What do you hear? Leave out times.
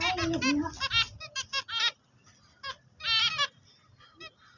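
Zebra finches calling and singing.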